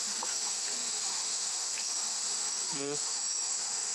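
Steady high-pitched chorus of insects buzzing, with a few faint ticks. About three seconds in there is one short pitched vocal sound.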